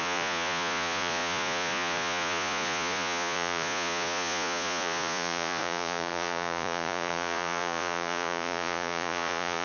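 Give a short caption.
Steady rushing wind noise on the microphone of a camera mounted on a moving motorcycle.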